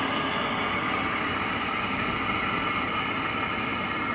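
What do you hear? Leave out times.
Gas brazing torch burning steadily with a constant hiss against a copper refrigerant pipe at an air-conditioner compressor's stub. The flame is heating the brazed joint to free the pipe from the dead compressor.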